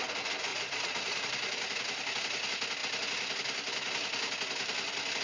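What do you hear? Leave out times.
Thirty-year-old washing machine spinning with a load of stones in its drum.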